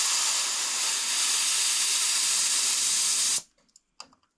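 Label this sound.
tyre valve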